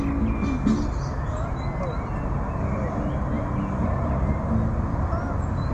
skrizkovska, folk garden
weekend at the gardens, people playing jazz, birds and kid singing